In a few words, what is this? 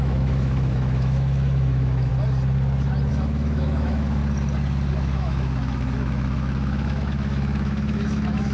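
tank engine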